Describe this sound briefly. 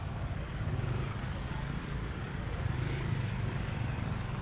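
Several motor scooters running slowly in a steady low drone as they creep through a crowded open-air market lane, with a constant murmur of shoppers' voices and now and then a louder call.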